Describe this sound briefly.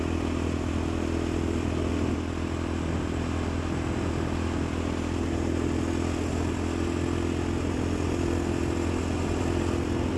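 Yamaha Raptor 700 ATV's single-cylinder four-stroke engine running steadily under way at a constant pace.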